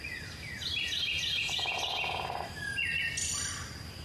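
Birds chirping in quick runs of short falling notes, with a short buzzy trill about two seconds in and a thin steady high tone underneath.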